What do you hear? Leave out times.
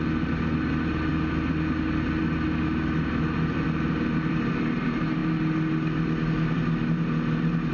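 Light single-engine airplane's piston engine and propeller droning steadily in flight.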